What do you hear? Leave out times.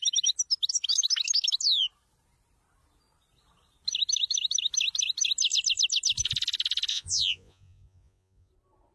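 European goldfinch singing in the style known as widani.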